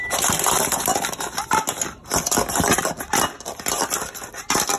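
Scratchy, crackling handling noise of salt and seasoning being worked over a raw blue crab's shell, irregular clicks and scrapes with short pauses about two seconds in and again near the end.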